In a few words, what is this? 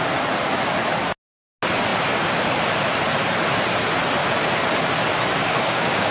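weir water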